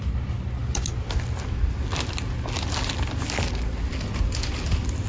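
Plastic courier mailer bag crinkling and rustling as it is handled and moved, with two sharp clicks about half a second in.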